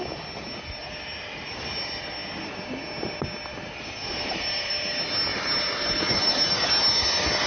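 Flextail Gear mini battery air pump running with a steady high whine as it blows air into a Trekology inflatable sleeping pad, growing louder over the last few seconds. A sharp click about three seconds in.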